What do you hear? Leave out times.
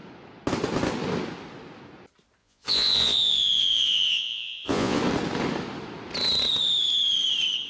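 A Salute Box fireworks cake firing volley after volley of rapid, loud bangs, each volley trailing off in echo before the next starts.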